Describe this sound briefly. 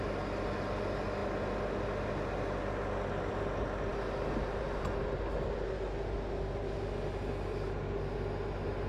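Bobcat skid-steer loader's diesel engine running steadily under load while its hydraulic auger bores a post hole.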